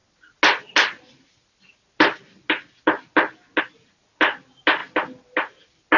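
Chalk writing on a chalkboard: about a dozen short, sharp chalk strokes and taps, irregularly spaced, as a line of words is written out.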